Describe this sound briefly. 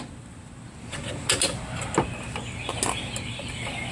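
Irregular sharp metal clinks and clacks as a drum brake is taken apart by hand.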